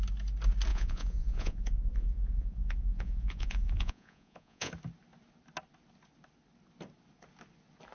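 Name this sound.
folding table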